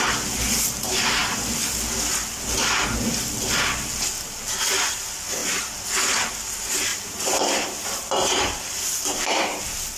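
Metal spatula stirring puffed rice in a steel pan: repeated rustling, scraping strokes, with a few sharper clinks of the spatula against the pan in the second half.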